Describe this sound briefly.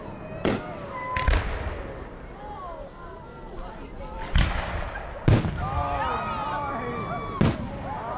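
Aerial fireworks shells bursting.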